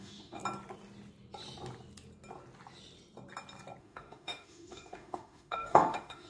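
Hand mixing raw chicken pieces with a dry spice marinade in a glass bowl: irregular knocks and clinks of the meat and hand against the glass, a few a second, the loudest about five and a half seconds in.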